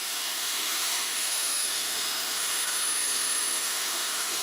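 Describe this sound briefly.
Small electric motor spinning an abrasive wheel and a wire cup brush against steel pliers, grinding and brushing off rust.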